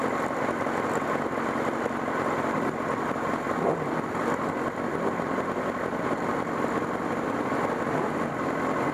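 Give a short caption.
Honda engine of a Kalì Kart racing car idling steadily while stationary.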